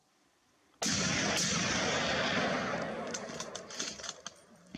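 A single gunshot about a second in: a sharp crack followed by a long rolling echo that fades over about two seconds, then a few faint scattered clicks.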